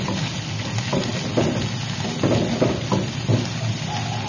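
Sliced shallots, garlic, chilies, salam leaves and galangal sizzling in a little oil in a nonstick wok, stirred with a spatula, whose strokes make frequent short scrapes and taps over the steady sizzle.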